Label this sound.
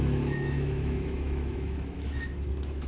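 motor vehicle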